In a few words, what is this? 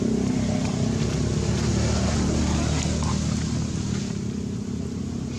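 engine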